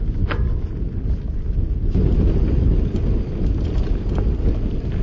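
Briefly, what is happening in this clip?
Mountain bike riding a dirt singletrack, heard from a camera on the bike: a loud, steady low rumble of wind buffeting the microphone and tyres rolling on dirt, with scattered sharp clicks and rattles from the bike over bumps.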